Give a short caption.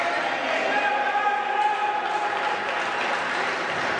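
Indoor handball play: the ball bouncing on the court floor amid a steady hubbub of players' and spectators' voices.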